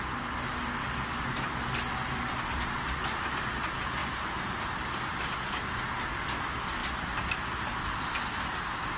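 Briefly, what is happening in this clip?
Light rain falling: a steady hiss of rain with many single drops ticking sharply nearby on a hard surface.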